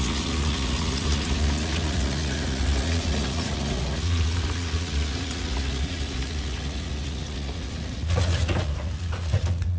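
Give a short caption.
Crackling and sizzling of the burning wood and charcoal fire in a barrel smoker.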